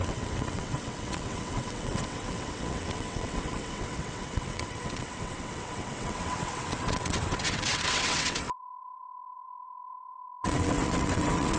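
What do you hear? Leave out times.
Wind rushing over the microphone of a motorcycle-mounted camera.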